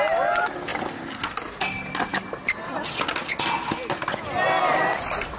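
Skateboards on a concrete skatepark: wheels rolling and repeated sharp clacks of boards hitting the ground and obstacles. Voices call out, once just after the start and again near the end.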